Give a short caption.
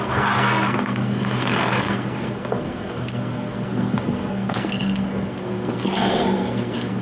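Rubber fuel hose being forced by hand onto an oil-lubricated barbed fitting: faint rubbing and rustling with small clicks of handling, coming in several short spells.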